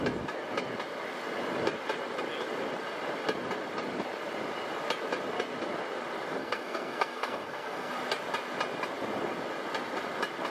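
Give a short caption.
Motor draisine running along narrow-gauge track, heard from aboard: its engine runs steadily and the wheels click and clatter over the rail joints.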